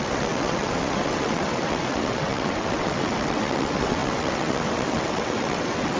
玉門關, 埔里鎮成功里 - River Sound
River Sound
Zoom H2n MS+XY